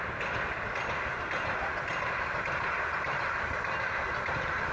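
Steam locomotive pulling a passenger train as it approaches along the line, heard as a steady rhythm of sharp beats about twice a second over a continuous rushing noise. It grows slightly louder as it comes closer.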